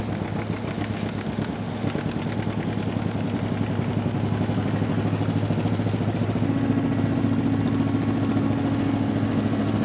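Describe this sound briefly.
John Deere G's two-cylinder engine running under throttle.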